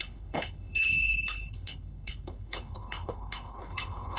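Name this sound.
ticking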